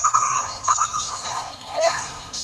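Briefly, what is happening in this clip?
Hunting dogs yelping and whining, with short high cries that slide in pitch.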